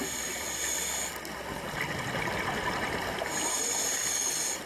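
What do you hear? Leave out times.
A scuba diver breathing through a regulator underwater.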